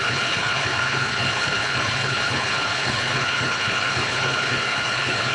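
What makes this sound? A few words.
milling machine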